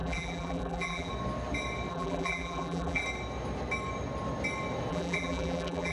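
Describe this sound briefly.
A pair of Caltrain diesel locomotives running light past a station, their engines rumbling low.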